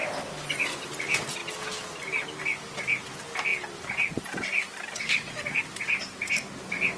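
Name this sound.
bird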